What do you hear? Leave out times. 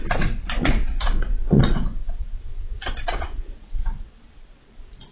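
Computer keyboard typing.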